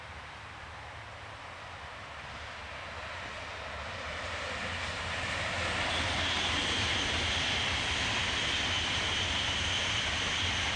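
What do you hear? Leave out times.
Locomotive-hauled passenger train, an SBB Re 460 electric locomotive with its coaches, passing at speed.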